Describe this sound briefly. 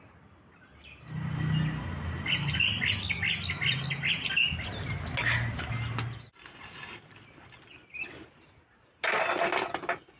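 Charcoal being scraped and knocked out of a clay mud stove with metal tongs, with many short clinks and scrapes.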